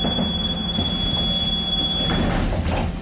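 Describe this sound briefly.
Standing Škoda 14 Tr trolleybus humming steadily from its onboard electrical equipment.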